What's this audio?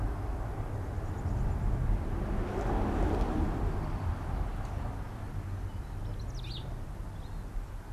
Soundscapes > Nature
Sub-Urban Garden Ambience with Birds Singing
Just the ambience of my garden, with the sounds of nature, the occasional vehicle going by and a bit of wind. Recorded with a 1st Generation DJI Mic and Processed with ocenAudio